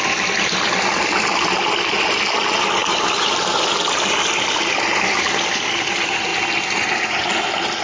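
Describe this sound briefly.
Low, steady bubbling and splashing of water in fish tanks, where aeration lines push air up and break the surface in several spots.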